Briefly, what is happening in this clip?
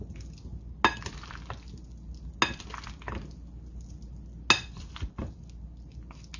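Wooden spatula stirring mayonnaise-dressed potato salad in a glass bowl, with a dozen or so sharp clinks as it knocks against the glass. A steady low hum runs underneath.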